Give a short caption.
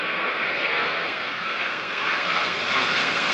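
A Boeing 747-400's four Rolls-Royce RB211 turbofan engines roar as the airliner comes in on approach to land, growing steadily louder as it nears.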